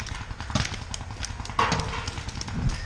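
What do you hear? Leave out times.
Footsteps on grass with clothing and gear rustling as a player moves between cover, irregular soft thuds over a constant low rumble.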